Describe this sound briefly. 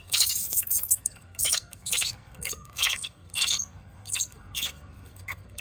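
Disposable diaper crinkling and rustling in quick, irregular bursts as it is handled and fastened on a baby monkey.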